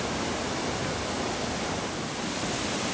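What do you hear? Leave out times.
Waterfall and rapids: water rushing and splashing steadily over boulders into a pool.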